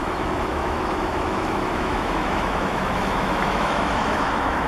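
Steady road traffic noise, a continuous rush of passing cars, swelling a little about three to four seconds in.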